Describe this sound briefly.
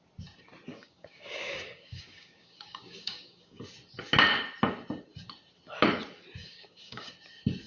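Wooden rolling pin rolling dough on a tiled countertop.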